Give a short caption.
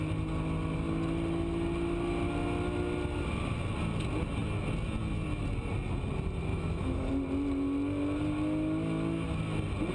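Porsche 997 GT3 RS flat-six engine heard from inside the cockpit under hard acceleration. The note climbs in several long pulls, each broken by a step down in pitch at an upshift.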